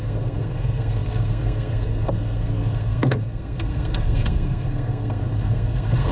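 Fishing boat's engine running steadily, with a couple of sharp knocks a little over two and three seconds in.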